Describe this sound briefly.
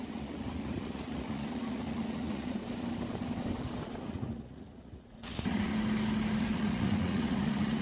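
Dennis Eagle Olympus Elite bin lorry running at a standstill with a steady hum from its engine and hydraulics.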